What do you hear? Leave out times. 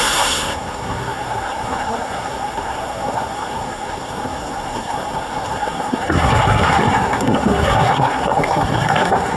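Scuba diver breathing through a regulator underwater.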